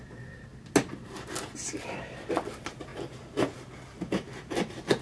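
A run of faint, irregular clicks, taps and rustles from hands handling objects on a desk, starting about half a second in.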